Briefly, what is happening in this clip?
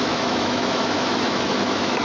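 Steady rushing noise of a running fan or blower, with a faint hum under it.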